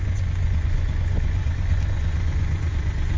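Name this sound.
forklift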